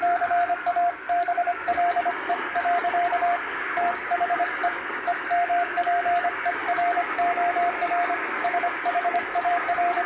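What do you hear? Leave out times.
Morse code (CW) on a shortwave receiver: a single steady tone keyed on and off in rapid dots and dashes, half-buried in a continuous wash of static and hiss. The code spells out English plain-language text.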